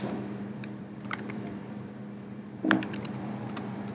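Computer keyboard typing: short runs of key clicks about a second in and again near the end, as a shell command is typed.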